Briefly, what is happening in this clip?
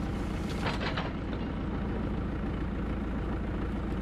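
Old backhoe loader's diesel engine running steadily while the machine drives and works its backhoe arm.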